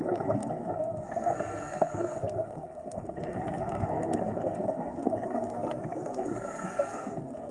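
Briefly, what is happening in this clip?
Scuba diver breathing through a regulator, heard underwater.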